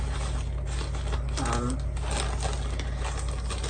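A clear plastic resealable bag crinkling as it is handled and pulled open by hand, with a steady low hum underneath.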